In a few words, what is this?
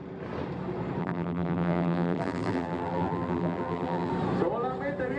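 off-road vehicle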